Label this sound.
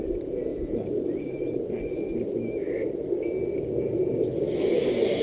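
ambience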